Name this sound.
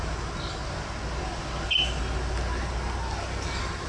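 bird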